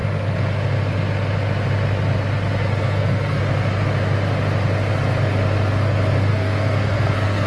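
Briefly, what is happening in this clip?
Tractor engine running steadily under work, with a low hum.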